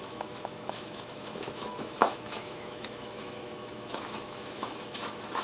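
Soft rustling and scuffing of packed gear and the nylon fabric of a Deuter ACT Trail 28 SL backpack as items are pushed and stuffed into its bottom compartment, with one sharp tap about two seconds in.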